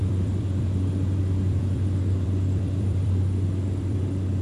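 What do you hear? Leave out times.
Cessna light aircraft's engine and propeller droning steadily, heard from inside the cabin as the plane climbs out after takeoff.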